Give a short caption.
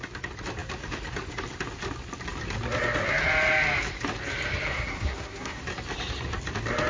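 Sheep and lambs bleating, about eight separate calls spread through the time, over a steady low hum.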